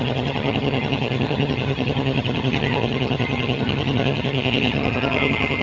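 An engine running steadily with a fast, even chug.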